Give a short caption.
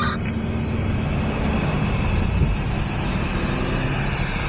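Steady road and engine noise heard from inside a car in slow, heavy traffic, with a steady high hiss over it.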